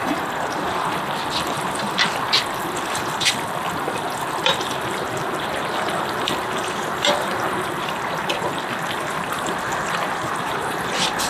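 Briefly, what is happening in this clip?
Food cooking in a large wok: a steady hiss of the stew sizzling and simmering.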